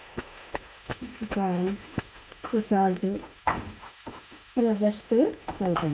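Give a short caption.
Egg and diced potatoes frying in a pan.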